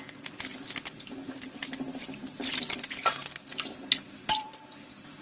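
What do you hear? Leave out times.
Thoodhuvalai leaves being handled and washed in a stainless steel bowl.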